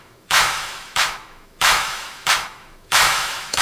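A sampled drum-machine hand clap playing in a loop through a plate reverb, hitting about every two-thirds of a second. Louder and softer hits alternate, and each rings out in a reverb tail before the next.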